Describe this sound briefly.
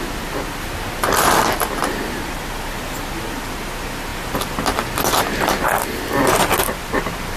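Plastic LEGO bricks clicking and clattering as they are handled and pressed together, in short bursts.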